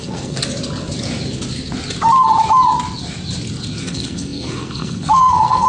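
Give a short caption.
Caged local zebra doves (perkutut) cooing: repeated phrases of rapid pulsed notes.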